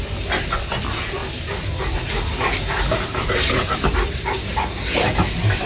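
Rottweiler panting during rough play, in quick irregular breaths.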